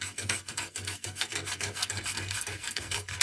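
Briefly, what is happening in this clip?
A lump of bheli gur (jaggery) rasped back and forth over a flat metal hand grater in quick, repeated scraping strokes.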